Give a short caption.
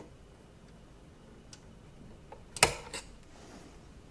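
Small metal clicks and taps from the screw coupling of a brass 1:32 model steam locomotive being hooked back on by hand.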